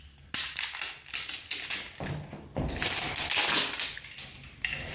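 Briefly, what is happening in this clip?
Plastic crinkling and rustling with small clicks in short irregular bursts.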